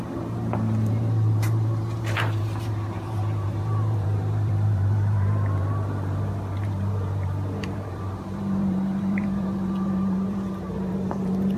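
A vehicle engine running steadily with a low hum, stepping up to a higher pitch about eight seconds in, with a few sharp clicks over it.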